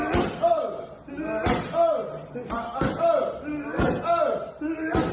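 Kickboxing strikes landing on a trainer's pads in a steady rhythm, one sharp smack roughly every second, six in all. Each smack is followed by a short vocal shout that falls in pitch.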